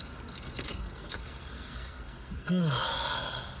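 Light clicks and rattles in the first second and a half, then, a little under three seconds in, a man's loud breathy sigh that falls in pitch and trails off.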